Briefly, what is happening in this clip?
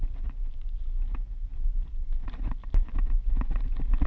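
Old Schwinn mountain bike ridden over a rough crushed-rock trail: tyres crunching on loose stone and the bike rattling over the bumps in a dense, irregular clatter. Wind rumbles on the microphone throughout.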